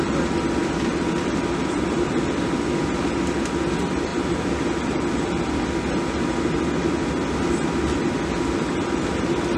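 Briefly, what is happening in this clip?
Steady cabin noise inside a Boeing 737-700 airliner: a constant engine and air-system hum with a rushing hiss.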